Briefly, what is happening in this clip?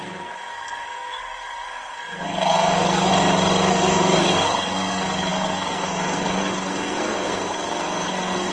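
Milling machine taking a skimming cut across the face of a small cylinder end plate with an end mill: a steady motor hum under a continuous cutting noise.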